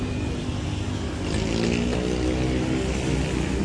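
A motor vehicle engine running close by on the street, its pitch climbing a little about one and a half seconds in and then holding steady.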